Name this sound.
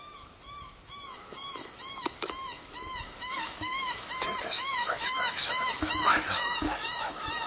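animal call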